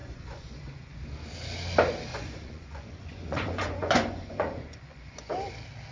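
Corrugated sheet-metal door rattling and knocking as a toddler grips and pushes on it: a sharp knock about one and a half seconds in, then a cluster of rattles and knocks, with a few lighter ones near the end.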